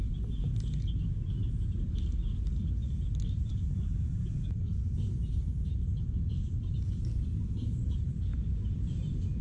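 Steady low rumble of outdoor noise, loud and even throughout, with no pitched engine note.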